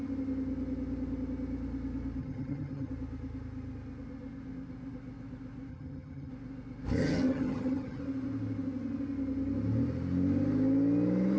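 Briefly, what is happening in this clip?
A 2003 Chevy Monte Carlo SS's 3800 Series II V6 is idling through Flowmaster 40 series mufflers with a resonator, heard at the quad exhaust tips.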